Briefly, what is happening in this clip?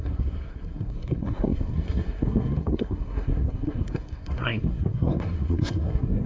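Strong wind buffeting the microphone on a small inflatable boat in a choppy sea, in uneven gusts, with a few brief high squeaks.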